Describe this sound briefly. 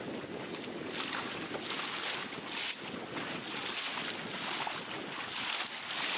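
Wind buffeting the microphone over the rush and slap of choppy water around a small sailing boat under way, with a steady high hiss.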